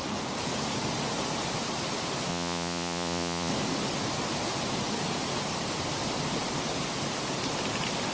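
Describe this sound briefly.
Steady rush of flowing river water, an even noise with a few faint ticks.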